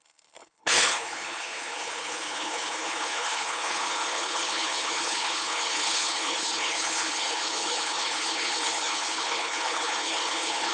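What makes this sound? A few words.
table saw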